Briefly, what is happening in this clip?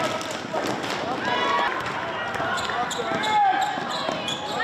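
Basketball dribbled and bouncing on a gym's hardwood floor, mixed with overlapping shouts and chatter from players and spectators.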